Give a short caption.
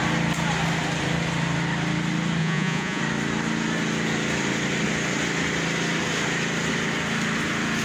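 Small petrol engine of a site concrete mixer running steadily at a constant speed during a concrete pour.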